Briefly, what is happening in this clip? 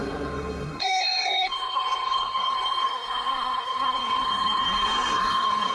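Weather radio alert.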